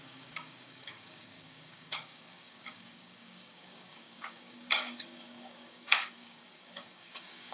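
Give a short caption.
Food sizzling faintly on a hot griddle pan, a steady low hiss, with scattered sharp clicks and smacks from chopsticks and eating.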